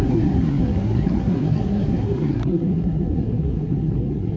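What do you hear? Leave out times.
Cabin noise of an Airbus A320-family jet airliner in flight, heard from a window seat: a steady low rumble of engines and airflow.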